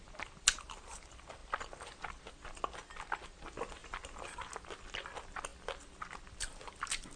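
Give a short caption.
Close-miked eating of stir-fried pork tripe, sundae and glass noodles with kimchi.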